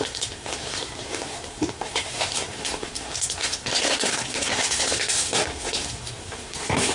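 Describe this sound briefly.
Plastic comic-book bag crinkling and rustling as it is handled.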